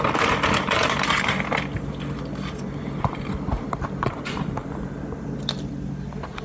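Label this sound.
plastic bag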